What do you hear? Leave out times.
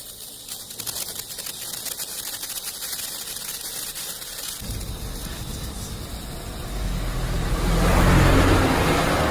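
Handheld sparklers fizzing and crackling.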